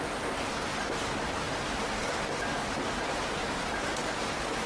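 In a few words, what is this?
rain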